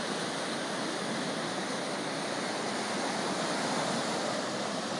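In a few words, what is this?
ocean surf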